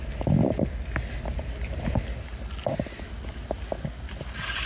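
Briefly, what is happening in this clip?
Wind rumbling on a handheld phone microphone.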